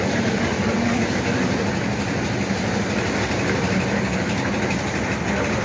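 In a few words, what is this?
engine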